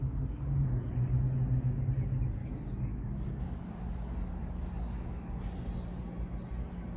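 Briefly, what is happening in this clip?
Outdoor ambience.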